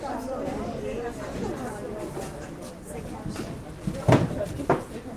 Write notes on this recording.
recorded with binaural microphones